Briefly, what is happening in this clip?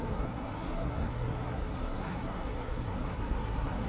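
City street traffic noise: cars and trucks going by in a steady rumble.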